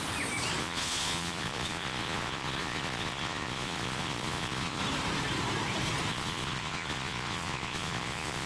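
Steady outdoor background noise with faint, scattered short high chirps, and a brief hiss about half a second in.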